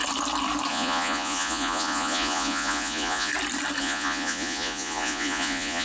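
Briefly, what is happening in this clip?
A thin stream of water poured from a height into a small glass jug in a stainless steel sink, splashing steadily.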